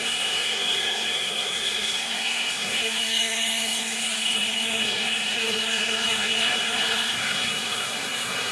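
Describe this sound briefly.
CNC router spindle with a 2-flute 4 mm end mill milling PVC foam board.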